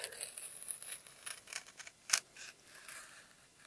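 Large snap-off utility knife slicing a slot into a foam wing: faint, quick scratchy cuts, with a sharper tick a little past halfway.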